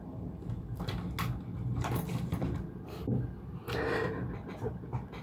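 A person's breathing close to the microphone: a few short, airy exhales, the strongest about three and a half seconds in.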